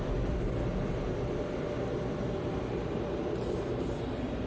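Steady low rumble, heard inside a car's cabin, as the car rolls out of an automatic car wash tunnel. It eases a little about one and a half seconds in.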